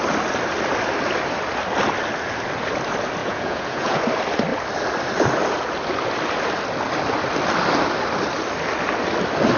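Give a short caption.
Small waves washing against a rocky seashore.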